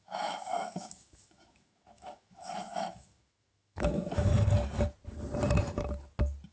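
Small bare loudspeaker drivers being handled and shifted on a wooden tabletop: rough rubbing and scraping in short bursts, then a louder stretch of rattling with a low hum and several sharp knocks about four seconds in.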